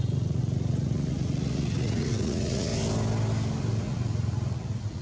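A motor engine running steadily, with its pitch rising briefly in the middle and easing off again.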